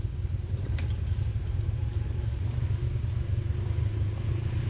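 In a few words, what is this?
vehicle engine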